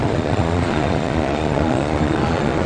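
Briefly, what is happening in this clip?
Steady low background rumble of a shopping mall's interior, even throughout with no distinct events.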